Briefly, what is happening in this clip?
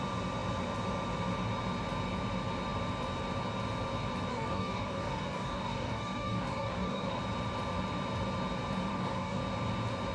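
Steady whirring hum of a fan or blower running at the workbench, with a thin constant whine over it and no separate knocks or clicks.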